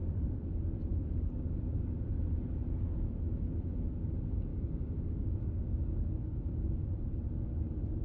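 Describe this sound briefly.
Steady low rumble of a car's road and tyre noise, heard from inside the moving car.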